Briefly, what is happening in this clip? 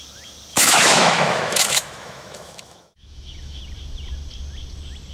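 A Mossberg 500 12-gauge pump shotgun fires a slug.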